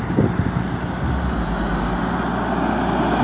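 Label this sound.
traffic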